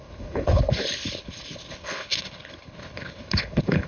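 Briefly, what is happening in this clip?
Domestic cat eating cheese from a hand: irregular wet clicks and smacks of chewing and licking.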